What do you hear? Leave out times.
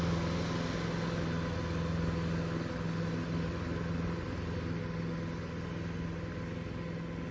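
Toro ProStripe 560 walk-behind rotary mower running steadily while cutting grass.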